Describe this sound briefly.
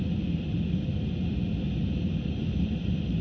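Steady cabin roar of an Airbus A319 climbing after takeoff: jet engine and airflow noise, strongest low down.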